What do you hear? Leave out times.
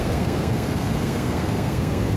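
Steady rush of fast-flowing river water, an even noise that never breaks.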